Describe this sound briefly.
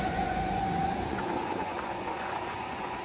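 Go-kart engine running hard round a track, its pitch rising each time it accelerates along a straight and falling off into the corners, again and again.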